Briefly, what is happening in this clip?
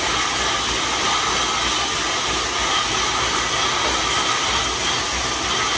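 Road bike tyres spinning on InsideRide rollers: a steady whirring hiss with a faint hum, holding an even level throughout.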